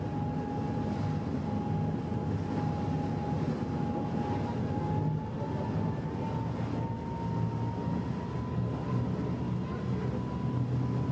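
Sightseeing boat's engine running steadily under way: a low drone with a thin whine above it that rises slightly in pitch from about halfway, over a rush of wind and water.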